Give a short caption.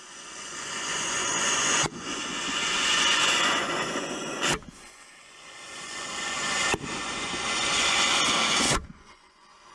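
Memory Fireworks 'Dominator' 500 gram cake firing shot after shot.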